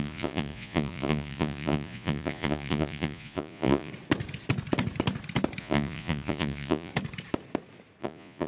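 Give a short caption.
Fireworks finale barrage.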